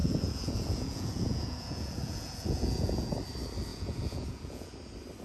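Extreme Flight 85-inch MXS aerobatic RC plane in flight, its StinGRX 85 electric motor spinning a three-blade 24x10 Xoar propeller. A high whine slides slowly down in pitch over a gusty low rumble.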